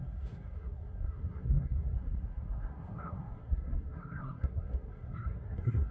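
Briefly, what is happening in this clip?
A large flock of snow geese calling from a field: a constant chatter of many distant, overlapping honks, over a low rumble.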